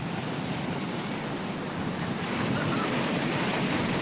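Ocean surf breaking on a sandy beach: a steady rushing wash that swells louder a little past halfway.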